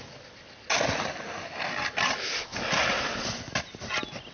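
Folding shovel digging into packed snow: a sharp strike about a second in, then scraping and crunching as snow is scooped and piled, with a few more sharp knocks near the end.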